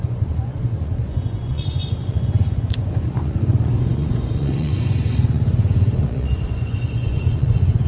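Steady low rumble of a car heard from inside its cabin. A couple of brief high-pitched tones sound over it, the clearest near the end.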